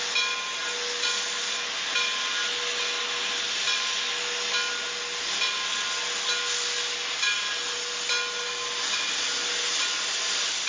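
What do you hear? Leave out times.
Frisco 2-10-0 steam locomotive No. 1630 hissing steam from its open cylinder cocks.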